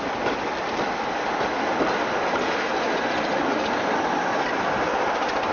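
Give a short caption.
A pair of BR Class 26 diesel locomotives running slowly into a station.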